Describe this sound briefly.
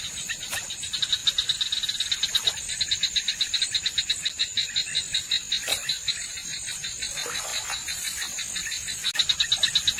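Night chorus of frogs and insects calling.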